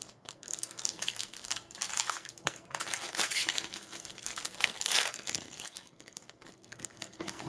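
Plastic wrapper of a 2020 Score football card pack crinkling and tearing as it is ripped open, with the loudest crinkles about three and a half and five seconds in.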